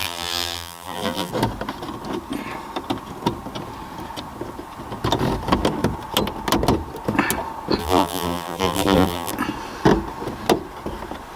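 Plastic lens of a 2013 Ford F-150's overhead console light clicking and knocking as it is pushed and pressed back into its housing, popping back out instead of clipping in. The clicks come thickest in the second half, over a faint steady tone.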